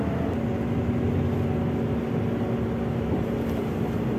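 Car driving at steady speed, heard from inside the cabin: a constant engine and road hum with a low steady drone.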